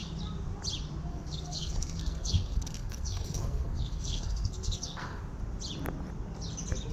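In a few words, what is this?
bird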